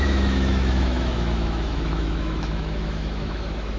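A car engine droning steadily, loudest at the start and slowly fading away, with a faint whine that falls slightly in pitch during the first second.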